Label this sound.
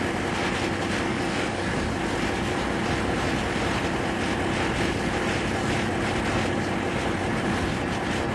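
siren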